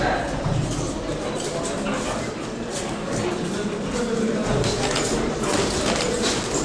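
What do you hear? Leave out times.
Boxing gloves thudding as punches land in an amateur bout, mixed with footwork on the ring canvas, repeated impacts echoing in a large hall. Voices call out from around the ring.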